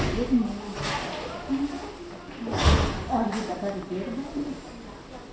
health care center, reception, Karoliniskes, Vilnius, Lithuania
healthcare center, poliklinika, Lietuva, Vilnius, Lithuania